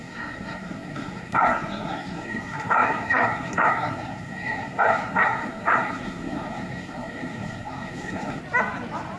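A dog barking in short, sharp barks: one, then two quick runs of three, then a single bark near the end.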